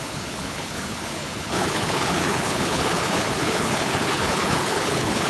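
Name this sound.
stream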